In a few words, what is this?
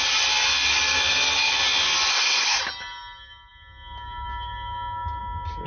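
circular saw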